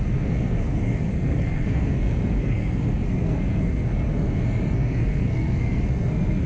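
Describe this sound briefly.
Steady rumble of a Nozomi Shinkansen bullet train running at speed, heard from inside the passenger cabin while it passes through a tunnel.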